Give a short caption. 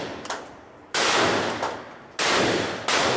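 Romanian "G" kit AK-47 rifle in 7.62×39 fired semi-automatically.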